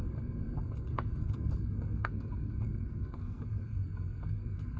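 Ford Courier's 1.5-litre diesel engine and tyre noise heard from inside the cabin while driving, a steady low rumble. Light short clicks sound every fraction of a second over it.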